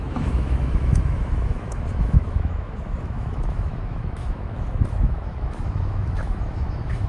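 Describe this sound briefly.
Outdoor ambience picked up by a walking phone: a low, uneven rumble of wind on the microphone and distant traffic, with a few soft knocks.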